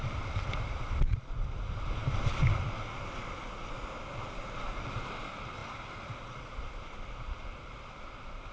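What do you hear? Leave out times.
Whitewater rapids rushing around a kayak, with several louder splashes as waves break over the boat and wind noise on the microphone.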